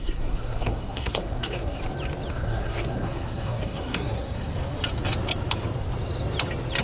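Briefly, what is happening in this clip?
Bamboo poles and slats knocking, clicking and scraping as they are handled and tied into a trellis frame, over a steady chorus of insects.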